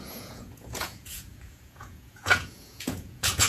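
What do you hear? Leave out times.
Irregular clicks, taps and knocks of plastic and metal parts being handled inside an opened projector.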